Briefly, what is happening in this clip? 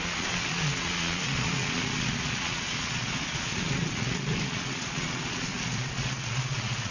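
Heavy rain pouring steadily onto a wet road, with vehicles driving through it.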